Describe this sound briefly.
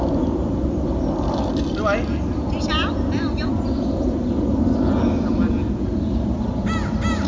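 Outdoor tennis play: a racquet strikes the ball now and then with a sharp knock over a steady low rumble.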